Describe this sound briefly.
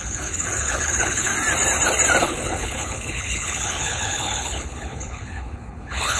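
Traxxas Rustler XL-5 RC truck's brushed electric motor and drivetrain whining as it runs across grass, the pitch rising and falling with the throttle.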